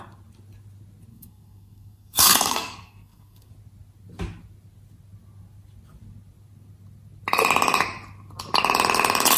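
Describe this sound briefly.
A liquid-filled rubber balloon squeezed so that the beige liquid and air sputter out of its open neck.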